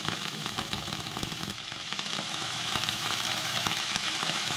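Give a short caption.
Food sizzling in hot oil in a wok, with clicks and scrapes from stirring.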